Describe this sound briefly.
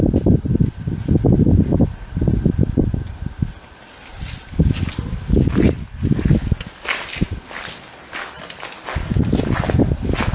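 Footsteps crunching on gravel, with gusts of wind buffeting the microphone in uneven surges.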